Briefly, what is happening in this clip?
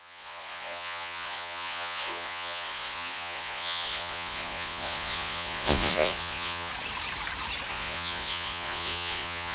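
Shallow river running over stones: a steady trickling flow.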